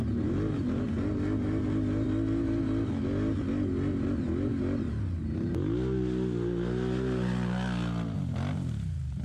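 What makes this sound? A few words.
ATV engine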